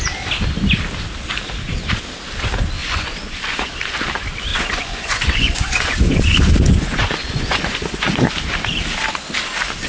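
Footsteps of several people on a dry dirt path, with low rumbling buffets on the microphone, loudest about six and a half seconds in, and a few short bird chirps.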